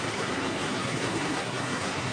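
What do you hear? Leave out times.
Resistance spot welder joining the steel-wire crossings of a bird-cage panel.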